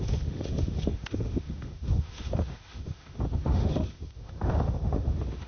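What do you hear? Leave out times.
Irregular scratching and scraping of a wire-loop clay carving tool cutting grout lines into a soft cement rock-pattern facing, in short strokes, over a low uneven rumble.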